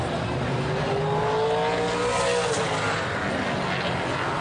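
Super late model race car V8 engine speeding up, its note rising for about two seconds and then dropping sharply as the car passes, over the steady rumble of other race cars circulating.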